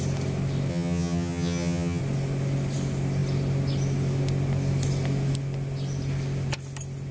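Steady electric motor hum from a Crown RR 5700 reach truck during its fork-height calibration. Near the end it drops off with a sharp click.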